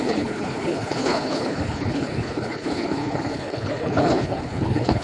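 Electric train pulling away along the line, a continuous rumble with wheels clattering over the rail joints.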